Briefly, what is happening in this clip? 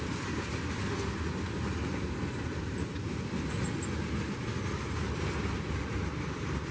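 Freight cars of a passing freight train rolling by: a loud, steady rumble with the clatter of wheels over rail joints.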